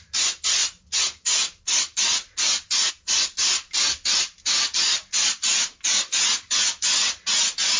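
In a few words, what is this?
spray paint can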